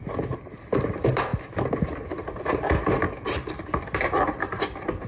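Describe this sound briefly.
Cardboard packaging being handled: a long boom-arm box's printed sleeve sliding and scraping off the inner cardboard box, with irregular rustles, scrapes and taps. A few sharper knocks stand out.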